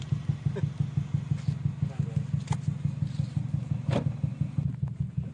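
Toyota Corolla E140 engine idling with a steady, low, evenly pulsing beat.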